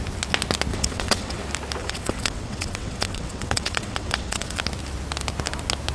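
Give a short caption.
Wood campfire crackling, with irregular sharp pops throughout.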